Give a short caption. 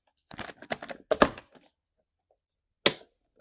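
Quick clicks and knocks of chainsaw parts and hand tools being handled during reassembly.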